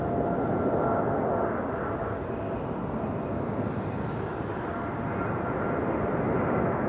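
Boeing 747-8 airliner on final approach, its four GEnx turbofans at low approach thrust: a steady rushing jet noise with a faint high whine, swelling slightly as the aircraft comes closer.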